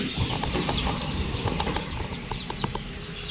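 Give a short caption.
Irregular tapping and clicking of footsteps on a tiled path, with small bird chirps high above and a steady low rumble underneath.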